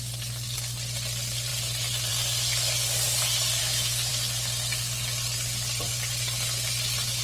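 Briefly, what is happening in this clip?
Chicken thighs sizzling as they brown in hot oil in a pot: a steady frying hiss over a steady low hum.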